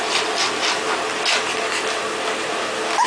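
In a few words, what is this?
puppy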